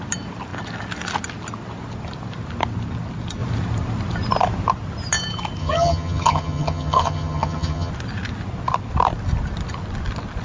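German shepherd puppy whimpering in short, high whines, some bending in pitch, while crunching dry kibble from a stainless steel bowl, with scattered sharp clicks. The whines come in pairs around the middle and again near the end, the last pair loudest, and wind rumbles on the microphone from about halfway.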